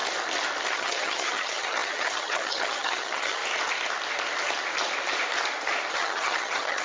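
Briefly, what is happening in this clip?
Audience applauding steadily.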